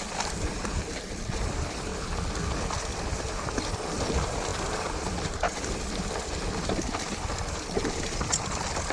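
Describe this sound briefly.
Hardtail mountain bike descending a rocky dirt trail: continuous rumble of knobby tyres over gravel with frequent rattles and knocks from the rigid frame and components jolting over stones, and wind buffeting the microphone.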